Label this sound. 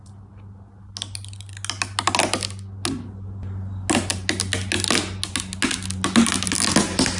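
paper packaging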